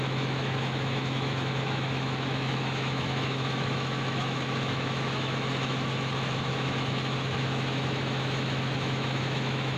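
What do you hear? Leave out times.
Kinnow orange waxing and grading line running: a steady machine hum from its motors and conveyors, with a strong low tone held at one pitch and no change in level.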